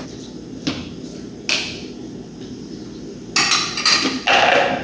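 Countertop blender motor cutting off, then sparse clicks and knocks of the plastic blender jar, its lid and kitchenware being handled, coming thicker and louder in the last couple of seconds.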